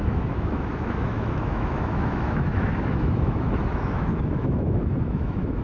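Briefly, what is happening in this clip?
Heavy vehicle engines and expressway traffic noise.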